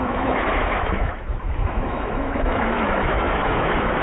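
Small waves breaking and washing onto a pebble shore, swelling and easing, with a brief lull about a second in.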